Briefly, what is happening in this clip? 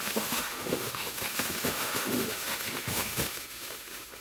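Plastic bubble wrap being handled and pulled open around a camshaft, crinkling with dense small crackles.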